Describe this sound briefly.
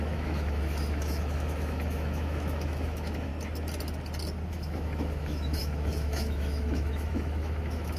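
Heavy diesel machinery working: a strong, low, steady engine drone.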